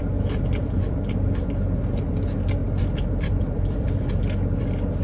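A mouthful of pretzel-bun sandwich being chewed with the mouth closed: faint, irregular soft clicks and squishes. Beneath them runs the steady low hum of a car cabin.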